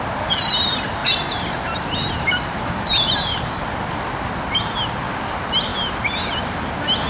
Le Plateau-Mont-Royal, Montreal, QC, Canada - AMB CityPark Day Seagull People
Park Lafontaine
Recorded with a pair of DPA 4060. AB Setup.
10 September 2016, 17:00